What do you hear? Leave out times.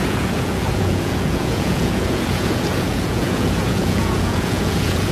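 Steady wind and water noise with a low, steady hum from a boat engine.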